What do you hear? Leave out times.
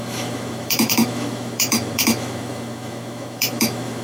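Computer mouse button clicking: several short, quiet clicks, mostly in quick pairs.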